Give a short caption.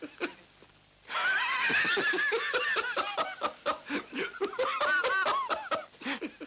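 Laughter in three long, loud bouts, each starting high and breaking into rapid ha-ha pulses, the bouts much alike.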